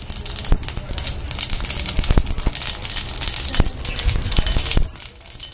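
Cumin seeds crackling and popping in hot mustard oil over a steady hiss, the tempering step once the oil is hot. The loudest pop comes about five seconds in, followed by a brief lull.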